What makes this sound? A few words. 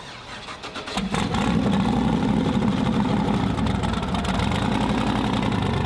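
truck engine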